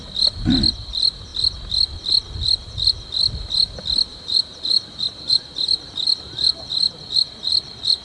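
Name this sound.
cricket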